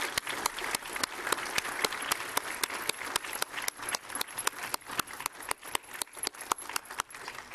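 Members of a council chamber applauding, many overlapping hand claps, thinning out near the end.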